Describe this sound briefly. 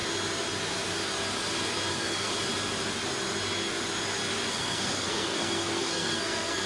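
Electric bench buffer running.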